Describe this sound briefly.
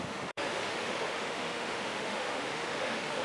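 Heavy surf breaking on a sandy beach: a steady, loud rush of wave noise.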